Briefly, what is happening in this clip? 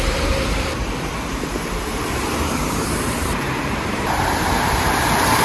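City street traffic noise.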